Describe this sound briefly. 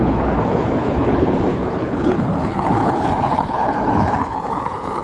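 InterCity 125 diesel express train rushing past at speed, a dense roar of engine and rails.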